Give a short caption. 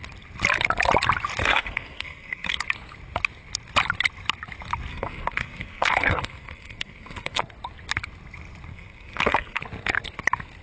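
Water sloshing, gurgling and splashing around a GoPro's waterproof housing as it bobs in and out of the surface, in irregular bursts with sharp clicks.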